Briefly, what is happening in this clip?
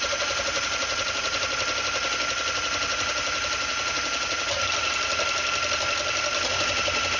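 Hand-held immersion blender running steadily at one speed with a high whine, emulsifying egg yolks and oil into mayonnaise as the oil is trickled in.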